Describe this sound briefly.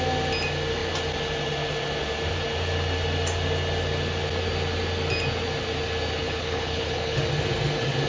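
FLSUN Super Racer delta 3D printer running a print: its cooling fans whir steadily over a low motor hum that shifts in pitch now and then.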